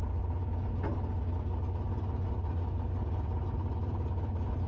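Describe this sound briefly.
Small-block Ford V8 in a 1983 Ford Ranger drag truck, heard from inside the cab.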